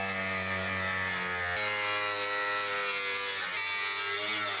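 Angle grinder cutting through the rusted sheet steel of a Chevy C10 cab, a loud, steady whine that starts abruptly and drops slightly in pitch about one and a half seconds in.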